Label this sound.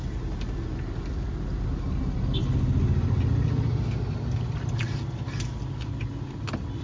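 car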